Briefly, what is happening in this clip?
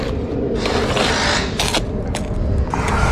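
Steel brick trowel scraping and spreading mortar on a course of bricks.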